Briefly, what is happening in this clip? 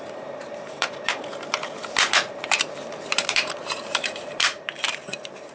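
Plastic case of an LG TV remote control being pressed back together: irregular sharp clicks and snaps as the case halves and clips seat, over a faint steady hum.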